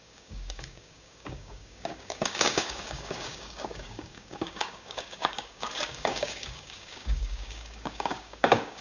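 Hands opening a Panini Contenders Optic football card box and handling its foil-wrapped packs: irregular crinkling of wrappers and cardboard with tearing, loudest about two and a half seconds in and again near the end.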